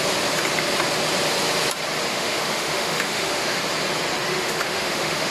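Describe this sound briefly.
Steady hum of running machinery carrying a faint steady tone, with a couple of brief clinks in the latter half.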